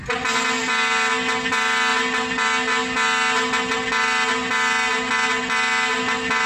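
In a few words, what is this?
air horn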